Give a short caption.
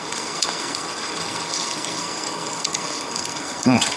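Steady sizzling hiss of food cooking on a propane flat-top griddle, with gravy simmering in a skillet.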